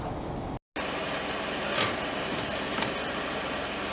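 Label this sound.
car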